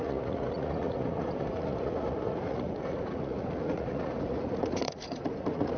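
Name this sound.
RC car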